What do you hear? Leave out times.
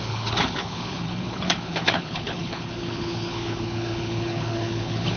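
JCB 3DX backhoe loader's diesel engine running steadily under load as the backhoe digs and dumps soil, with repeated short knocks and clatter from the bucket and falling earth.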